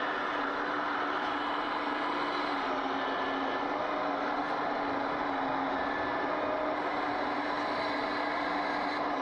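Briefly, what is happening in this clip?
Sound module of a radio-controlled Hitachi Zaxis excavator model playing a steady diesel engine sound through its speaker, its pitch stepping slightly up and down as the machine digs. Under it runs a steady mechanical hum.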